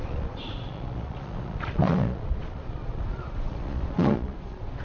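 Two sharp thumps about two seconds apart, the first about two seconds in, over low background noise.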